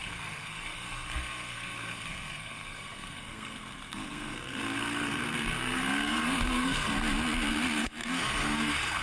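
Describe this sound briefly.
KTM EXC-F 250 single-cylinder four-stroke dirt bike engine under riding load, its pitch climbing and dropping again and again with throttle and gear changes, with a few sharp knocks from the bike over bumps.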